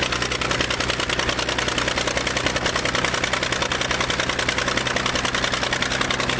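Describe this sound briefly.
Old crawler bulldozer's diesel engine running steadily and hard as it pushes snow.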